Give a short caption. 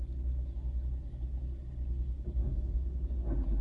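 Tour boat's engine running steadily with a low rumble as the boat moves through the harbour.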